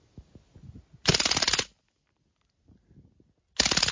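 Suppressed MAC-style submachine gun fired on full auto: two short bursts of rapid shots, each about half a second long. The first comes just over a second in and the second near the end.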